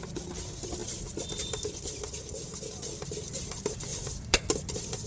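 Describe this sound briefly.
Bhelpuri mixture of puffed rice and sev being tossed and mixed by hand in a steel bowl: a steady dry rustling and crunching.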